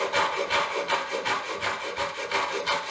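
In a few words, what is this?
hand saw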